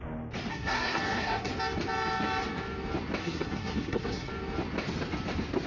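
A passing Pakistan Railways train: steel wheels clattering over the rail joints, with the diesel locomotive's horn sounding a chord in two blasts about half a second in, and fainter calls later.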